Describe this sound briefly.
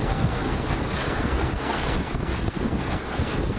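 Wind buffeting the microphone over choppy water, with steady rumble and irregular gusty swishes, and water lapping and splashing.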